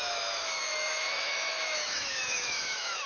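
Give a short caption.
Bosch PROFACTOR 18V cordless 12-inch glide miter saw's brushless motor running at speed level 3 as its blade cuts through a wide board: a high motor whine over the sound of the blade in the wood.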